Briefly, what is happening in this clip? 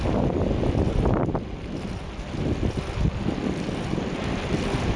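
Wind buffeting the microphone of a camera riding on a moving bicycle.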